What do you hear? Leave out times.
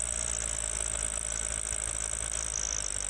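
New Holland L85 tractor's turbo diesel engine running steadily under load while driving a PTO-powered two-stage snowblower through wet snow, with a steady high whine above the engine.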